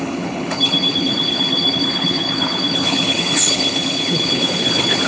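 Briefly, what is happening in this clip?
Škoda 32Tr SOR trolleybus heard from inside.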